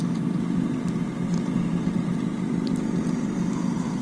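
Steady low hum of a motor running at idle, with a few faint clicks from handling while a small yellow perch is unhooked.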